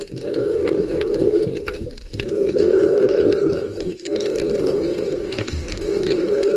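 Underwater ambience picked up by a submerged camera: a steady low rushing hum that drops out briefly about every two seconds, with scattered faint clicks and crackles.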